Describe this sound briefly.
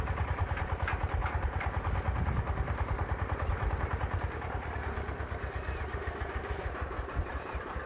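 Sanedo mini tractor's engine running steadily with a rapid chugging beat as it pulls a weeding bar between crop rows.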